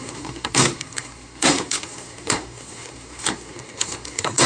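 Plastic screen bezel of an Acer Aspire E15 laptop being pried off by fingernails: a series of short, sharp clicks, spaced irregularly about a second apart, as its snap-fit clips come free of the screen assembly.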